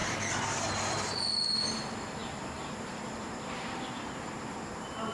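A Stockholm metro train squealing: one short, loud, high-pitched squeal about one and a half seconds in, after a second or so of general rumble and noise. A faint, steady high-pitched whine follows.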